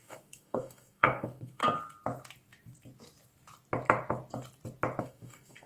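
Wooden spoon knocking and scraping against a stainless steel pot while stirring green curry paste into thick coconut cream to dissolve it: a string of irregular knocks, a few with a brief metallic ring.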